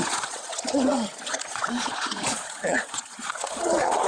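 River water splashing and sloshing around people in the water, with short, strained human vocal sounds (gasps and grunts of effort) breaking in every half second or so.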